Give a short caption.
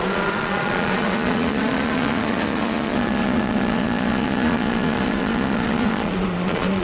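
Ginetta race car engine heard from inside the cockpit on a flat-out lap. The engine note climbs steadily under acceleration, steps down sharply at each upshift, and falls away under braking for corners.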